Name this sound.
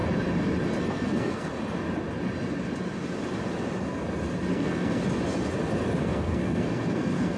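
freight train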